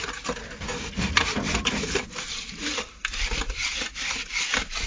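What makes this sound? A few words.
scrubbing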